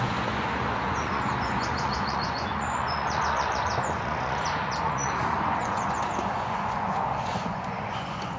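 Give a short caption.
Road traffic.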